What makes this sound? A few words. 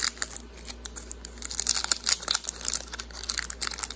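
foil wrapper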